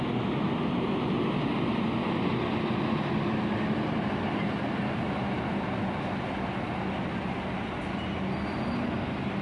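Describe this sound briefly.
Volvo B11R tri-axle coach's straight-six diesel engine running with a steady low drone as the coach pulls across the lot and away, the drone sinking slightly in pitch.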